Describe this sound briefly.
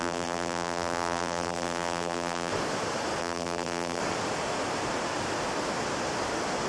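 A waterfall rushing, a steady, even sound of falling water that does not change.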